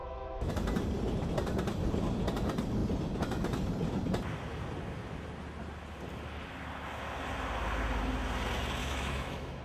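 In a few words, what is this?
train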